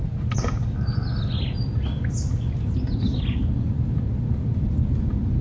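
A bird calling, a run of quick high chirps and falling whistles over about three seconds, then stopping, over a steady low rumble.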